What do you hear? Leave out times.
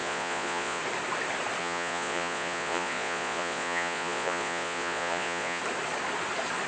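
Steady rush of running water, like a rainforest stream, with a few faint sharp ticks scattered through it.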